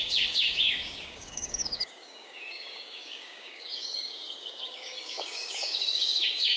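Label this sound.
songbird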